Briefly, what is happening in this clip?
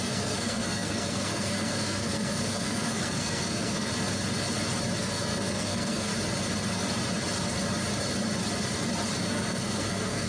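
Hoover Nextra front-loading washing machine with a wet duvet in the drum, running a steady watery hiss with a low hum as water moves through the machine.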